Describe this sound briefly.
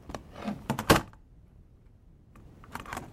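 Utility knife blade scraping and prying at rubber anti-slip pads on a plastic keyboard underside: irregular scrapes and sharp clicks.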